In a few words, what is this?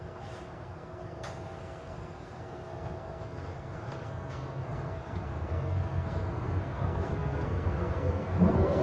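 subway train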